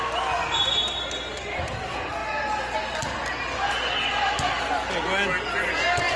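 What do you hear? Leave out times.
Volleyball being hit and bouncing on a gym floor, several sharp hits through a rally, under continual shouting and cheering from players and spectators.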